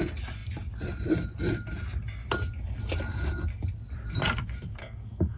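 Light clinks and knocks of a ceiling fan motor being handled and turned over by hand, with one sharper knock about four seconds in.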